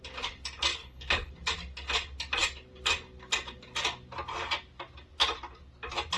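A run of light, sharp metallic clicks, about three a second and uneven in strength, from the aluminum side plates and frame of a robot torso being handled and shifted on a granite block.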